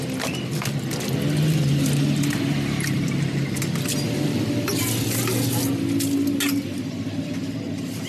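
A small metal bowl scooping wet chicken heads out of a plastic basin of water, with scattered sharp knocks and clatter of the bowl against the basin and the heads, over a steady low engine-like hum.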